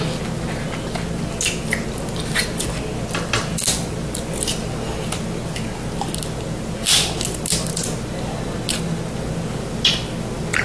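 Snow crab leg shells cracking and snapping as they are broken apart by hand: scattered sharp cracks, the loudest about two-thirds of the way through.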